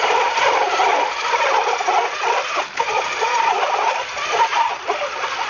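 Traxxas TRX-4 RC crawler driving under power on a tabletop: its Hobbywing sensored brushless motor and drivetrain running hard while the rubber tires scrub and squeal against the table surface, a continuous warbling noise.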